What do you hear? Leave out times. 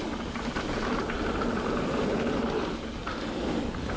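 Mountain bike riding down a dirt and gravel trail: a steady rumble of tyres rolling over the ground as the bike rattles, with a few sharp knocks from the rough surface.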